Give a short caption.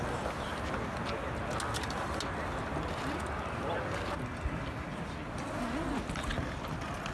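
Open-air ambience of a rugby training session: faint distant voices over a steady low rumble.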